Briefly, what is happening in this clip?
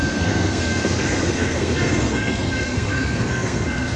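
BNSF double-stack container freight train rolling past close by: a steady rumble of wheels on rail.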